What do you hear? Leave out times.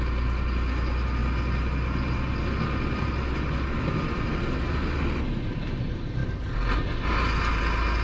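Chenglong 375 heavy truck's diesel engine running under way.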